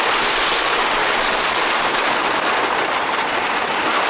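Wooden roller coaster train running at speed along the Lightning Racer's wooden track: a loud, steady running noise of the train on the structure.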